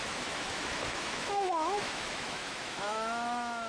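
Two short wordless vocal calls over a steady background hiss: a brief one that wavers and dips in pitch about one and a half seconds in, then a longer held one that falls slightly in pitch near the end.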